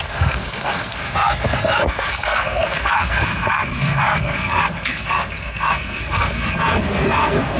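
Rottweiler panting with its tongue out, about two to three breaths a second. There is a single thump about two seconds in.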